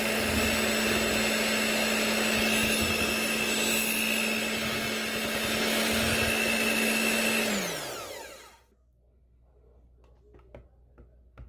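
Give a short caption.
Electric blender motor running steadily with a whine.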